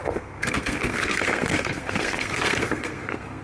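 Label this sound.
paper bag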